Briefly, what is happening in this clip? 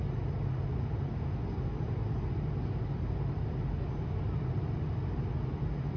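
Loud, steady cabin noise of an Airbus A220-300 airliner in flight, an even rumble and hiss without pauses.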